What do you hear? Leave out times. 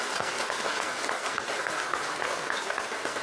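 Studio audience applauding.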